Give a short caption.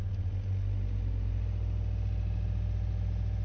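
LiuGong excavator's diesel engine running steadily while the boom and bucket are worked.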